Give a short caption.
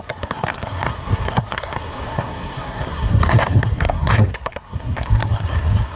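Hurricane-force wind buffeting the microphone in repeated heavy gusts, with rumbling surges and sharp crackles over a constant rush.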